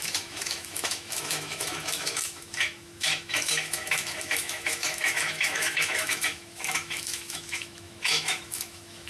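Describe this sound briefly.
Metallic clicking and clinking of a hand-turned socket wrench and steel bolts as the main bearing cap bolts are run down into a Ford 351 Cleveland V8 block. The clicks come in irregular clusters over a faint steady hum.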